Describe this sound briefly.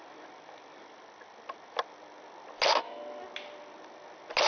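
A&K SR25 airsoft electric gun (AEG) firing single shots: six sharp cracks.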